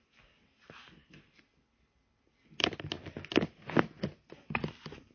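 Close scratching, rustling and knocking of a playful kitten scrabbling on a woven rug right at the phone. The sounds are faint at first, then become a quick run of sharp scrapes and knocks from about three seconds in.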